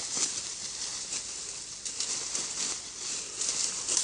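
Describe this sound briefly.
Rainforest ambience: a steady high-pitched hiss with scattered rustles and clicks.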